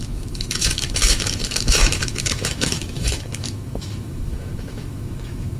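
Foil wrapper of a Prizm World Cup soccer card pack torn open and crinkled in a run of short rustling bursts, loudest about two seconds in, then fainter handling of the cards.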